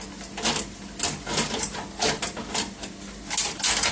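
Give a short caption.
Irregular light clicks and ticks of a screwdriver and small metal screws as the two screws holding a graphics card's bracket are worked out of a PC case, some clicks coming in quick clusters.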